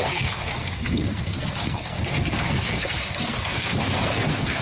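Wind buffeting the microphone, with sea water lapping and splashing against the hull of a small outrigger boat.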